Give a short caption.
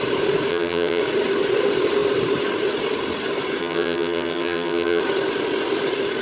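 Hand-held hair dryer blowing steadily, a continuous fan hum and rush of air as wet hair is blow-dried.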